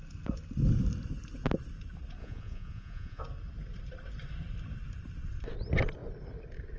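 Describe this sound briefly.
Underwater sound picked up through a diver's camera housing: muffled water rushing in irregular surges, with several sharp knocks.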